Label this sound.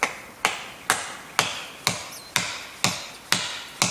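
wood striking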